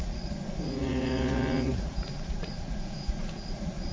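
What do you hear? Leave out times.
Steady low roar of a propane burner under a kettle of boiling wort as a paddle stirs it into a whirlpool.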